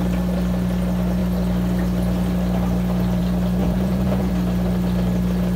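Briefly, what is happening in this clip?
Aquarium filter running: a steady low hum with a faint watery haze, unchanging throughout.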